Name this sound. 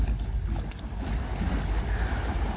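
wind and waves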